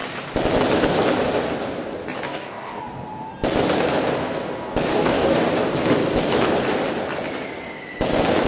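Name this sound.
fireworks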